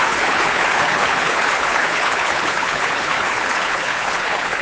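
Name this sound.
applause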